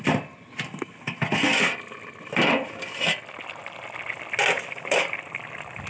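A steel cooking-pot lid being handled and lifted off the pot: a string of sharp metallic knocks and clanks, the loudest near the middle, over a pot of rice boiling underneath.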